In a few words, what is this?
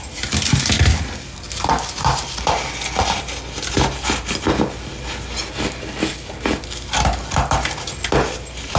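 baking soda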